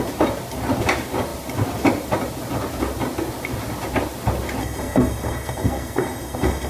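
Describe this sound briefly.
Siemens iQ700 front-loading washing machine in its wash phase: the drum tumbles a wet load, with water sloshing and irregular soft knocks and clicks over a low rumble.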